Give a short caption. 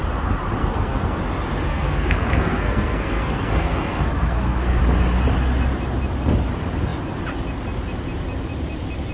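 Steady road-vehicle noise with a low rumble and no speech.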